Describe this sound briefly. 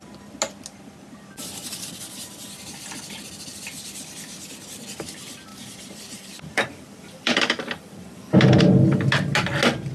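Kitchen countertop being cleaned: a cloth rubbing over the surface, with scattered knocks as a wooden cutting board and other items are picked up and set down.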